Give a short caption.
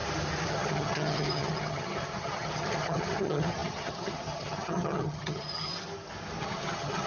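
Fried eggs sizzling steadily in a pan of garlic and fish sauce.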